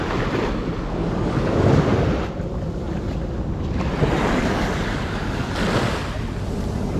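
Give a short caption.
Waves breaking on the shore.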